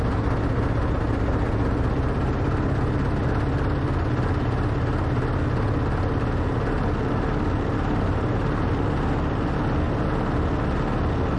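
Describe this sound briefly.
Miniature-railway Class 91 replica locomotive running along the track, a steady rumble of wheels and running gear that holds constant.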